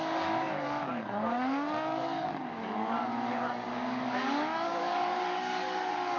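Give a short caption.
Two drift cars in a tandem slide, their engines revving up and down repeatedly as the throttle is worked, over the squeal of sliding tyres.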